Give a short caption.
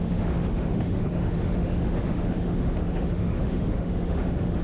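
Wind blasting across the microphone over the steady drone of a bass boat's outboard engine held at top speed, about 69 mph.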